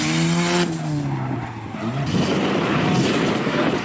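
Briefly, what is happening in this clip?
Drift cars sliding through a corner: engines revving up and down hard while the tyres squeal and skid on the pavement.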